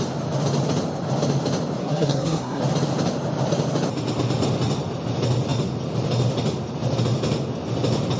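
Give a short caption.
Toy model freight train of container flatcars rolling past on plastic sectional track: a steady running noise of the wheels, with clicking as they cross the track joints.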